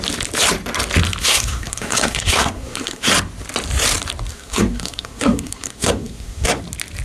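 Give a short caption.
Thick clay slime being stretched, folded and squeezed by hand, giving quick irregular sticky crackles, pops and tearing sounds.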